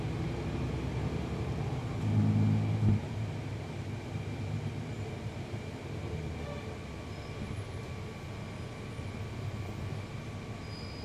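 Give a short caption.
Cummins ISL9 inline-six diesel of a 2011 NABI 40-foot transit bus heard from inside the bus, running steadily under way.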